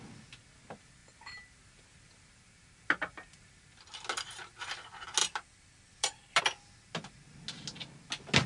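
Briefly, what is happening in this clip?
Egg being cracked by hand: a string of sharp taps of the eggshell against a small ceramic bowl and against fingers, with brief crackling of broken shell.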